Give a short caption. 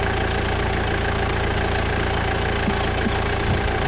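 Vehicle engine idling steadily.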